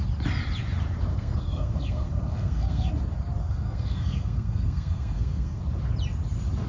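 A bird calling repeatedly in short, high, falling chirps, about one a second, over a faint low rumble of outdoor background noise.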